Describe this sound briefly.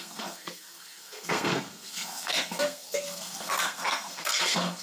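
Stainless steel pots, plates and spoons clinking and clattering irregularly as dishes are washed by hand in a steel sink, over a steadily running tap.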